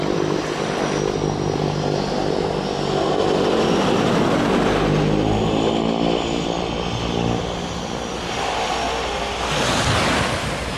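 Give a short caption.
Seaplane's propeller engines running on the water, a steady drone with a thin high whine that slowly rises and falls.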